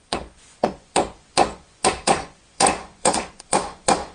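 About a dozen light hammer taps driving a glued wooden dowel down into its hole in a pine board, roughly two to three a second and getting louder toward the end, some struck in quick pairs.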